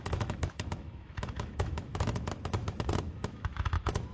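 Aerial fireworks shells bursting: a rapid, dense string of sharp bangs over a low rumble.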